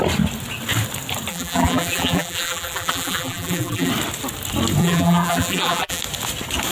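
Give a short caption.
Domestic pig grunting in short, irregular grunts.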